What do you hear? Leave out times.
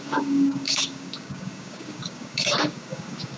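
A few faint, scattered computer mouse clicks, spaced irregularly.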